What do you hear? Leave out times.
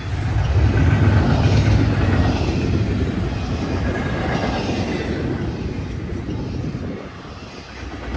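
Double-stack container train's well cars rolling past on the rails: a steady rumble of steel wheels with a regular rhythmic clicking.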